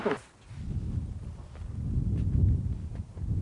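Low, uneven rumble of wind buffeting the microphone, with a few faint footsteps on rock.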